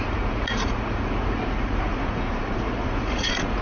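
Spoon stirring a thick mix of topping powder and milk in a stainless steel bowl: a faint wet scraping, with one sharp click of the spoon on the bowl less than a second in and a few quick clicks near the end.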